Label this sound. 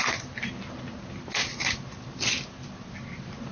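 tape peeling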